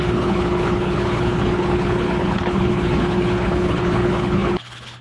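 Table-mounted router running steadily with no wood being cut, a constant hum with a steady whine, which stops abruptly near the end.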